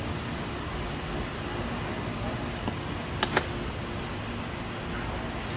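Crickets trilling steadily in one continuous high tone over a background hiss, with two short clicks about halfway through.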